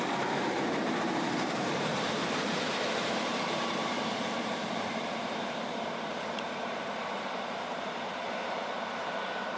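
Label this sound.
diesel train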